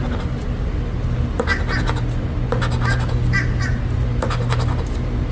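A scratch-off lottery ticket being scratched with a coin, its edge rasping the latex coating off in short strokes, with a few sharp clicks.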